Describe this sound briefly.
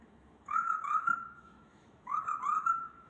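A girl imitating a frog with her voice.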